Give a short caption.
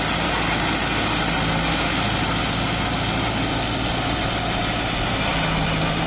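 Kubota MU5502 tractor's four-cylinder diesel engine running steadily as it works through wet paddy mud, its pitch shifting now and then.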